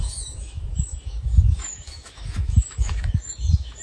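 Small birds chirping in short, high, scattered calls, over low bumps and rumble from the camera being handled while a photo is swapped.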